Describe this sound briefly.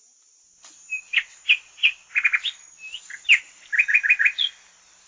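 A songbird calls in a loud burst of chirps and whistled notes, ending in a quick rattle of repeated notes.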